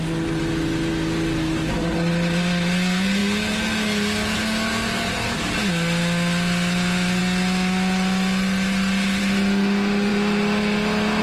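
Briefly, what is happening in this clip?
Chevrolet Opala 250's straight-six race engine heard from inside the cockpit, working hard on track.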